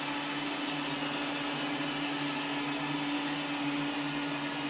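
iRobot Roomba Combo 10 Max robot vacuum running on medium suction while vacuuming carpet: a steady motor hum with a held whine and an airy suction hiss.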